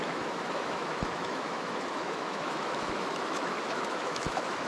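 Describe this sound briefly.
Fast, shallow creek water rushing steadily over a rocky riffle.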